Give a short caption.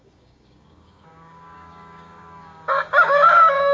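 A white splash Brahma rooster crowing.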